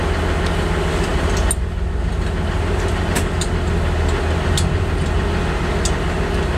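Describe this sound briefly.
Heavy truck's diesel engine idling steadily.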